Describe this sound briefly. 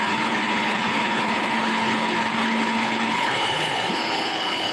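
MakerGear M2 3D printer running: its cooling fans hiss steadily under the whine of the stepper motors moving the axes.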